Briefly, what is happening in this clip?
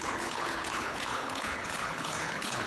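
Audience applauding.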